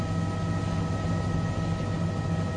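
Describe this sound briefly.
Bell 206 helicopter's Allison 250 turboshaft engine and rotors running steadily on the ground, heard from inside the cabin: a low, even thrum under a constant turbine whine at several pitches.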